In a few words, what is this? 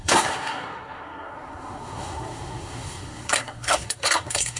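rifle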